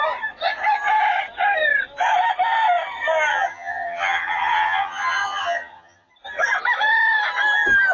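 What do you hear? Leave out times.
Gamecocks crowing again and again, about ten crows one after another, some overlapping, with only brief gaps between them.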